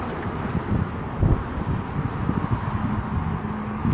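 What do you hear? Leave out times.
Wind rumbling on a phone microphone as the person walks, with frequent sharp thumps from footsteps and handling of the phone.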